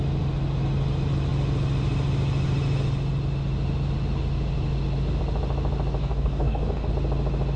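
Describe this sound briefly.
Helicopter in flight: a steady engine and rotor drone with a constant low hum and rumble.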